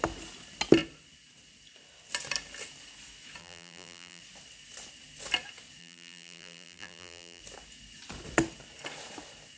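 Kitchen dishes and utensils being handled: scattered clinks and knocks, the loudest about half a second in, over a faint steady hiss.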